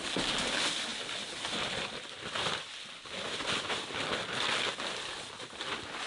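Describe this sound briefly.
Woven plastic sacks rustling and crinkling as they are handled and tipped out, with rice husks pouring from them in a rushing hiss and crackle of dry bamboo leaves underfoot.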